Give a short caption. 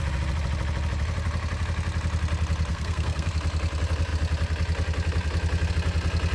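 Kawasaki KLE 250 motorcycle engine starting almost at once and settling into a steady idle.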